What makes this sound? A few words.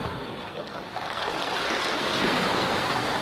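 ocean waves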